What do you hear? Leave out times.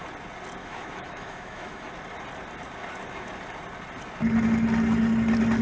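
Horizontal metal-cutting bandsaw running with its blade sawing through a thick 7075 aluminum bar, a steady machine noise.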